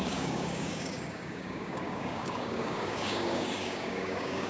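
Steady motor-vehicle engine and traffic noise.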